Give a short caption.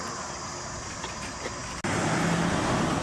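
Roadside highway traffic: vehicles running past with a steady low engine hum and tyre noise, mixed with people's voices.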